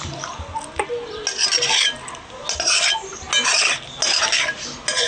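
Metal spatula scraping and clinking against a pan while stirring thick chicken curry, in a few short bursts of scrapes and taps.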